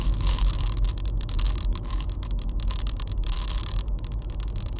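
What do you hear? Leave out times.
Car driving along a road, heard from inside the cabin through a dashboard camera: a steady low rumble of engine and tyres, broken by frequent crackling clicks.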